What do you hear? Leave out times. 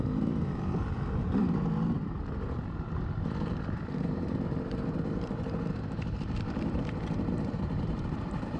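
Off-road vehicle engine running under way, its revs rising and falling several times as it is ridden.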